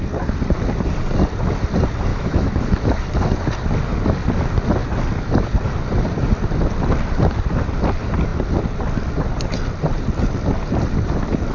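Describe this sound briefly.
Wind buffeting the GoPro Hero5's microphone on a moving gravel bike, over the rush of tyres on wet pavement.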